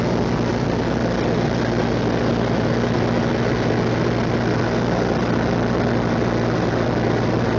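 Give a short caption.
Cessna 172's piston engine and propeller droning steadily at constant power, heard from inside the cabin.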